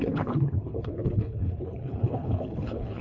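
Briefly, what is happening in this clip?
Underwater sound inside a shark cage: steady low rumbling and gurgling of water and bubbles, with scattered sharp clicks and knocks.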